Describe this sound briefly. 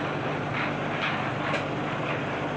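Cement-brick-making machinery running with a steady, loud hum, while cement bricks knock and clatter irregularly as they are handled.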